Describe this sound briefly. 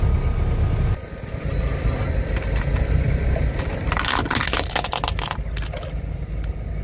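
A car running low and steady as its tyre rolls over plastic toys.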